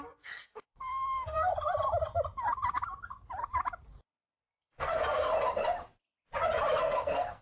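Domestic turkey tom gobbling: a long, wavering gobble starting about half a second in, then two shorter gobbles of about a second each after a brief pause.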